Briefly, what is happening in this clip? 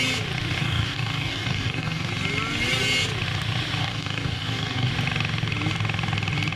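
A 2003 Arctic Cat F7 snowmobile's two-stroke twin engine running under way.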